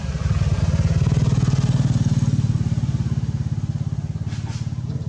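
A small engine running with a rapid, even pulse, loudest about one and a half seconds in and slowly fading toward the end.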